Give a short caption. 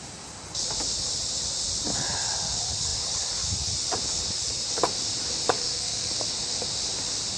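Eggs frying in oil in a small camp pan over a wood stove.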